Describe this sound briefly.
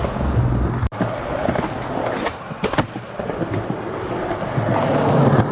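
Skateboard urethane wheels rolling over concrete, loud and close in the first part.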